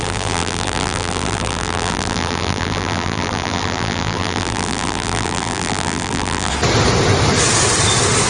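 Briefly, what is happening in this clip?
Preet 987 combine harvester's diesel engine and machinery running steadily with a low drone.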